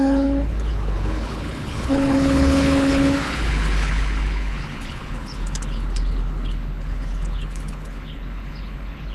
Chef Lieu, Aillon-le-Jeune, France - Robinet
Jour de canicule à Aillon-le-jeune le goudron de la route est fondu. Bruits de robinet du bassin public.